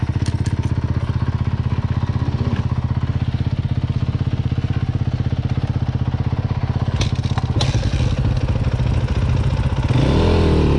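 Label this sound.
dirt bike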